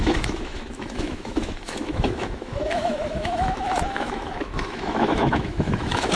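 Merida eONE-SIXTY electric mountain bike ridden fast over a rough trail: wind buffeting the microphone, with knocks and rattles from the bike and a wavering whine in the middle.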